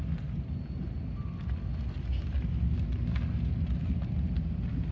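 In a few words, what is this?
engine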